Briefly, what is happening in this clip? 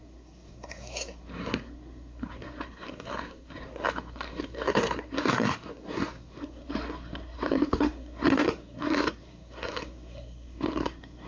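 Ice being bitten and chewed.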